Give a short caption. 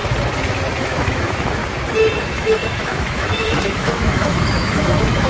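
Wind rushing over an action camera's microphone while riding a bicycle along a city road, with road and traffic noise underneath.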